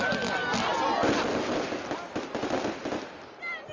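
A firework shooting a column of white sparks skyward with a loud, crackling hiss that dies away after about three seconds. People's voices come in near the end.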